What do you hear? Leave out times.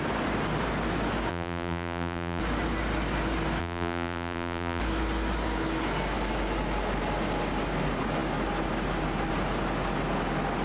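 V/Line N class diesel-electric locomotive running under a steady, loud engine noise.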